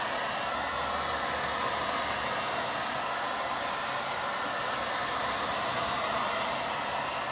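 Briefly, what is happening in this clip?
Handheld hair dryer blowing steadily.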